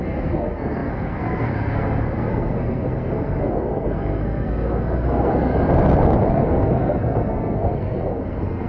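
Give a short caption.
Triumph Bonneville T100's parallel-twin engine running steadily as the motorcycle rides along, with wind rushing over the microphone.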